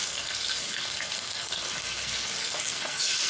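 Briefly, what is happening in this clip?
Battered chicken pakoda pieces deep-frying in a kadai of hot oil, with steady sizzling and crackling.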